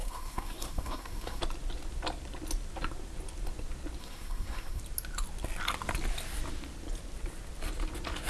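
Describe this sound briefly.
Close-mouthed chewing of soft Hubba Bubba bubble gum, with many small irregular clicks. The gum is too soft to snap.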